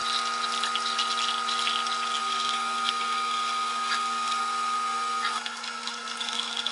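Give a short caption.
Single-serve pod coffee maker brewing.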